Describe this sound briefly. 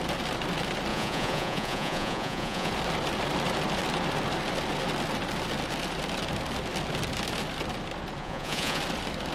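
Steady rain falling with a dense patter of drops, under a low rumble of thunder in a night thunderstorm.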